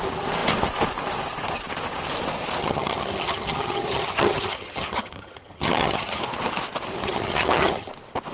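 Crunching footsteps in snow and the scrape and knocks of a heavy cherry log being wrestled upright and tipped over onto the snow, with a few sharp knocks, the loudest about halfway through.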